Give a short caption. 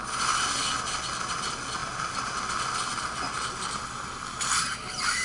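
Dental implant motor running its contra-angle handpiece at low speed, driving a OneQ-HA implant fixture into the upper premolar bone.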